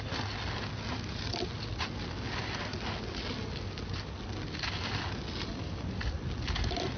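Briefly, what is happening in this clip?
Dry sand-cement chunks crumbled and crushed by hand, a gritty crunching with loose grains pattering down onto a bed of sand.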